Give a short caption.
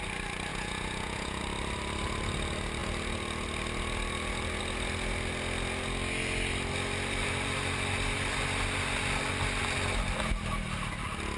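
Go-kart engine heard from on board, running hard with its pitch rising and falling as the kart speeds up and slows for corners.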